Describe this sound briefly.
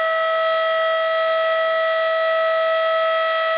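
Federal Signal Model 5 outdoor warning siren sounding its steady alert signal for a test: one loud, unbroken tone held at a single pitch.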